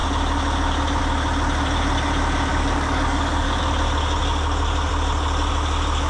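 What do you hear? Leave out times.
Heavy diesel engine idling steadily, a deep even hum with no change in speed.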